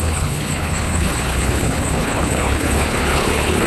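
Outdoor ambience: a steady low rumble under an even hiss, with faint, high, rapidly repeated insect chirps through the first half.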